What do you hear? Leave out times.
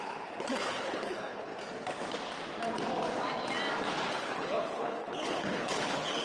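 Badminton rackets striking a shuttlecock: a series of sharp, echoing hits at irregular intervals, with voices in the background.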